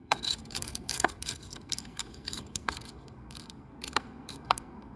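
Irregular sharp metallic clicks as a screwdriver pries the small steel balls out of a rusted ball bearing from a Ford F150 electric power steering rack, the balls dropping into a plastic tray.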